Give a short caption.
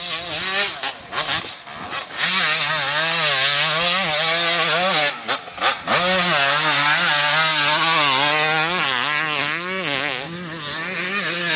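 Two-stroke motocross bike engine revving hard as it is ridden, the pitch climbing and dropping again and again through throttle blips and gear changes.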